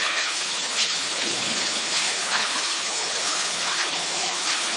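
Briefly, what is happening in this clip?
Steady hissing machine noise from a running injection moulding machine and its take-out robot, with no clear rhythm or tone standing out.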